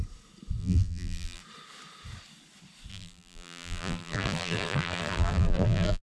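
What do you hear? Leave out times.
Footsteps crunching on snow-covered ice, over an uneven low rumble.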